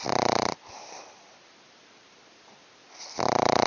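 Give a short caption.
Sleeping pug snoring.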